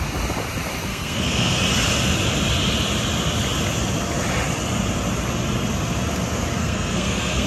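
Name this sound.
jet engine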